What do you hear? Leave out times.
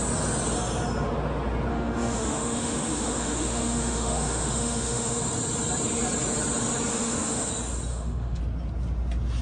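Tokaido Shinkansen N700A train pulling into the station, with steady running noise and a high whine.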